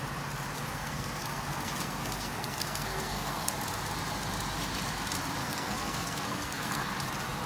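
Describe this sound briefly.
Glazed salmon and other food sizzling on a barrel grill's grate, a steady crackling hiss.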